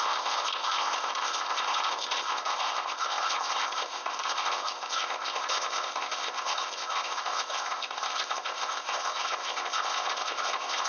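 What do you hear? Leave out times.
Rainwater running out of a downspout and splashing into a puddle on paving: a steady, dense run of fast fine ticks and splashes over a hiss, with no low end.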